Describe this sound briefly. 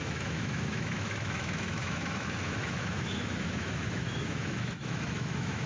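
Honda CB125 motorcycle riding in slow city traffic: steady engine and road noise.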